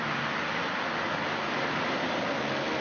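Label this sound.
motorcycle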